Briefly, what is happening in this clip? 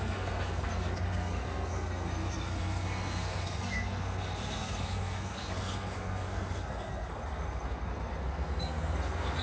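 Bulldozer's diesel engine running steadily under load, a deep drone with dense metallic clatter from its steel tracks.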